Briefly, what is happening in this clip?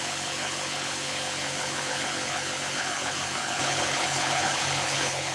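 Corded jigsaw running steadily as its blade cuts a curved outline through a thick glued-up timber board. Its pitch and loudness shift several times as the cut goes on.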